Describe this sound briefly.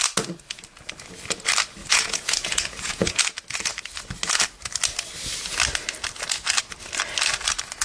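Stickerless Dayan GuHong 3x3 speed cube being scrambled by hand: rapid, irregular plastic clicks and clacks as its layers are turned.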